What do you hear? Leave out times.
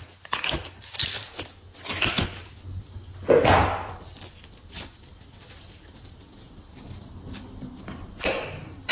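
Sticky slime being peeled out of a silicone mold and handled.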